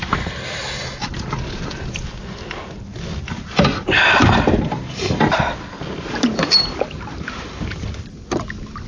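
Handling noises on a Hobie Pro Angler kayak's plastic deck while a largemouth bass is held: scattered knocks and rustles, with a sharp knock about three and a half seconds in followed by a louder half-second rustle.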